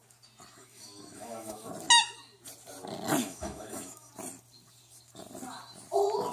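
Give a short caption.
Puppy growling while it plays tug of war with a rope toy, in short bursts.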